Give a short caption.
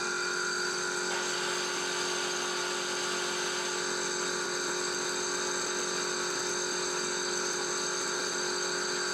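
Sachman X12 CNC milling machine's end mill taking a roughing pass in AISI 304 stainless steel.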